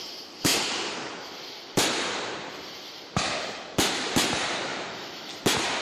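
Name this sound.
fireworks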